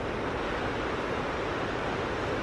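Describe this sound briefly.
Steady, unbroken rush of fast-flowing river water.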